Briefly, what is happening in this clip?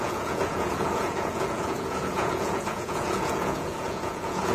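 Steady rumbling background noise with no distinct events.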